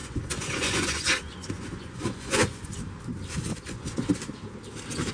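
Thin clear protective plastic film crinkling and rustling as it is peeled off and bunched up on a polycarbonate roof sheet, with a denser rustle early on and a few sharp crackles later.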